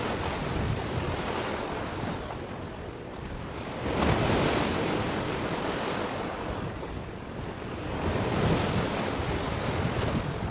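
Sea waves washing in, with wind rumbling on the microphone; the wash swells louder about three and a half seconds in and again about eight and a half seconds in.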